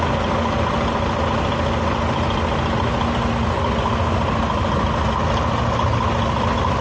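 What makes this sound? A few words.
truck engine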